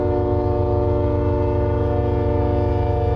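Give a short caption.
Canadian Pacific GE ES44AC diesel locomotive passing close with a deep engine rumble, hauling a double-stack container train.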